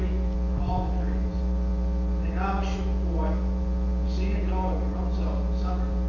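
Steady electrical mains hum with many overtones. Behind it, a faint voice reads aloud off-microphone in short phrases.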